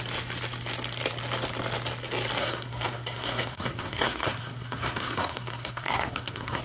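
Padded plastic mailer being pulled and torn open by hand. It gives irregular crinkling and crackling rustles, with short sharper rips here and there, over a steady low hum.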